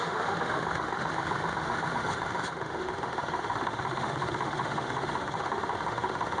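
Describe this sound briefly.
Farm tractor engine running steadily at working speed, close to the microphone.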